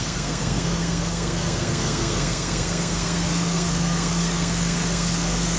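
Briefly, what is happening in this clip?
Double-decker highway coach's diesel engine idling steadily, a constant low hum under an even rush of engine noise.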